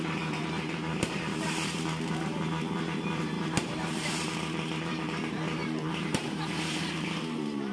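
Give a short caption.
New Year fireworks going off.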